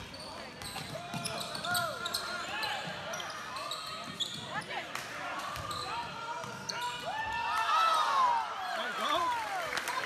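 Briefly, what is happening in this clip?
Basketball game sounds in a gym: the ball dribbled on the hardwood floor and sneakers squeaking as players run the court, with voices from the players and the crowd.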